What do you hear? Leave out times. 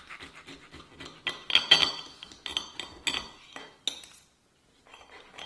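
A serrated steel knife saws through a griddle-toasted cheese-bread sandwich and scrapes on a ceramic plate, with a fork holding it, in two spells of rasping strokes.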